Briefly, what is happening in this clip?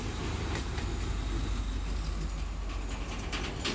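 Diesel-hauled freight train passing close by.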